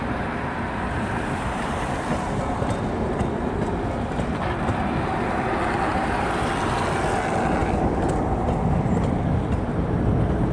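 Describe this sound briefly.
Metra bilevel coaches rolling past with wheel noise.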